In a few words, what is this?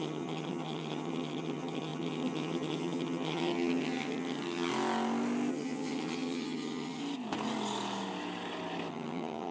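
race car engine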